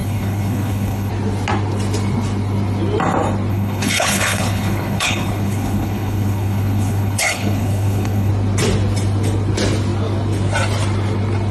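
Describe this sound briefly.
Metal ladle and tongs clinking against a steel bowl and a plate: about eight short, scattered clinks over a steady low hum.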